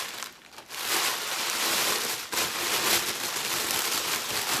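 Tissue paper rustling and crinkling as it is pulled out and handled, with a brief lull just under a second in.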